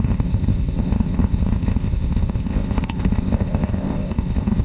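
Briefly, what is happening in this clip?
Loud, steady low rumble of wind and trail vibration on a handlebar-mounted camera as an electric mountain bike rides over rocky dirt singletrack.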